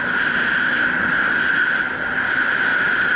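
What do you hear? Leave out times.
Jet ski running at speed.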